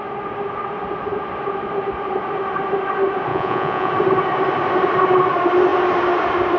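Metro train approaching and entering the station platform: a steady whine over rumbling rail noise, growing louder throughout, the whine dropping slightly in pitch near the end as the train pulls in and slows.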